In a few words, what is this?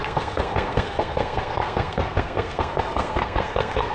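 fireworks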